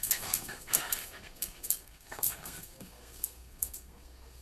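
Dogs' claws clicking irregularly on a tiled floor as two dogs move about, several quick clicks a second.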